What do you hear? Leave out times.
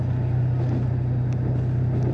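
KiHa 48 diesel railcar under way, heard from inside the passenger cabin: a steady low engine drone with scattered clicks and rattles from the running train.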